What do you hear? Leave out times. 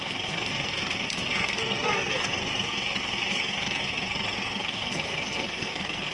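A safari van's engine idling steadily under low, indistinct chatter of several passengers.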